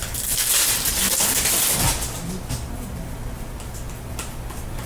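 Rustling and crinkling of a hockey card pack wrapper and cards being handled, loudest in the first two seconds, then fainter rustling as the cards are thumbed through.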